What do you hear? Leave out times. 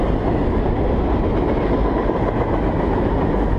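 A long freight train of loaded trash-container flatcars rolling past close by.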